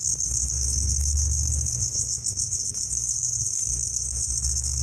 Sound effects > Animals
Insects - House Cricket; Many Crickets Chirping, Close Perspective
The sound of a few boxfuls of crickets were recorded at Dennis Sports Shop, where the crickets are sold as fishing bait just outside Toombs Central, GA.